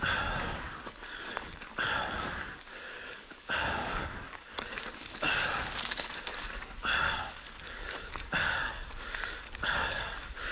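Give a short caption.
A mountain bike rider breathing hard.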